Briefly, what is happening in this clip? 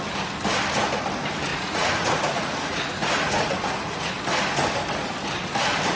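Hinge joint field fence machine running.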